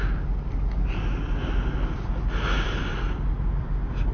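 A person breathing close to the microphone: soft breaths about every second and a half, over a steady low rumble.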